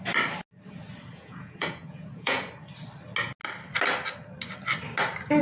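Metal spoon clinking and scraping against a ceramic plate while tossing a chopped vegetable salad: a series of sharp, irregular clinks, several seconds of them.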